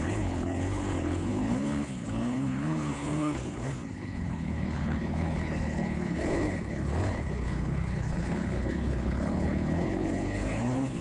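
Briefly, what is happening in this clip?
Kawasaki KX250F's single-cylinder four-stroke motocross engine under hard riding, its pitch rising and falling again and again as the throttle is opened and shut.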